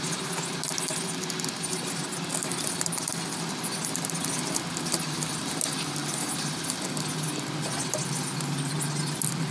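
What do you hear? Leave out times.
Small scattered clicks and rustles of insulated wire being bent and threaded between the terminals of a plastic modular switch board by gloved hands, over a steady low hum.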